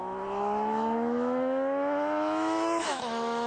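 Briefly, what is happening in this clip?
Motorcycle engine accelerating, its pitch climbing steadily.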